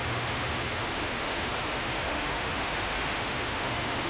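Steady rain falling all around, an even, unbroken hiss.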